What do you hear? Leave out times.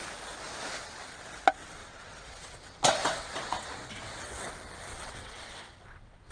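Plastic rubbish bags rustling and crinkling as they are pulled about and rummaged through inside a plastic wheelie bin.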